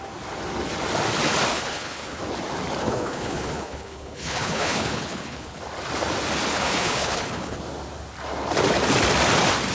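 Small waves breaking at the water's edge and washing up the sand, the hiss of each wave swelling and fading every couple of seconds, about five surges in all, the loudest about eight and a half seconds in.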